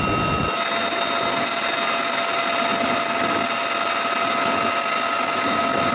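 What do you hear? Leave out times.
Helicopter turbine engine and rotor running steadily, with a high, steady whine over a rushing noise.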